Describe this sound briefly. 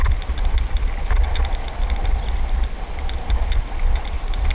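Riding a bicycle over a dirt trail: wind buffeting the helmet-mounted camera's microphone as a gusting low rumble.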